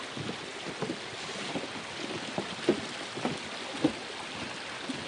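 Footsteps on a wooden boardwalk, irregular knocks about two a second, with wind rushing on the microphone.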